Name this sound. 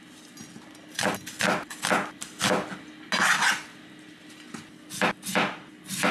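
knife chopping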